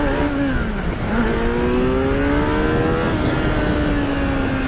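Superbike engine accelerating hard, its pitch dipping briefly about a second in as it shifts up, then climbing again and levelling off at speed, with wind rush on the helmet-camera microphone.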